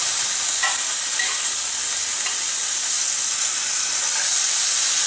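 Marinated whole fish sizzling in a hot frying pan just after being laid in: a steady, high-pitched frying hiss.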